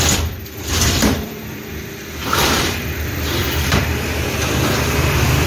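Glass door panel of a shoe display cabinet being slid along its track and knocked shut, with a few sharp clicks. A low rumble builds through the second half.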